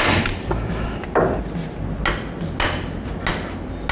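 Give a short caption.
Hammer blows on the steel driver of a freeze-plug installer tool, tapping a new freeze plug into a Dodge Ram engine block.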